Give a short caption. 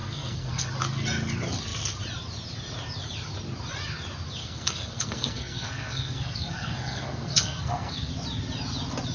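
Mouth noises of a person eating by hand: chewing and smacking with an irregular scatter of short, sharp clicks, over a steady low hum.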